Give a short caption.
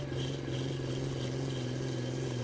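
John Deere tractor engine running hard under load in a tractor pull, its speed wavering up and down as it lugs.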